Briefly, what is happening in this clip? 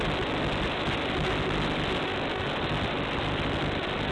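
Steady rushing noise of wind and radio static carried over an FPV plane's analog video downlink.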